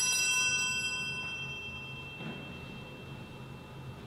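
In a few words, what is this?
sacristy bell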